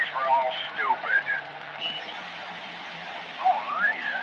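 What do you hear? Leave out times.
CB radio voice traffic heard through a Ranger 2995 base station's speaker on channel 17 AM: stations talking in turn, with steady whistling tones beneath the voices.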